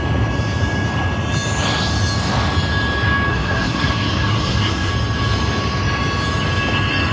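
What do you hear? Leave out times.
Freight train cars rolling past with a steady rumble of wheels on rail, under a constant high-pitched wheel squeal.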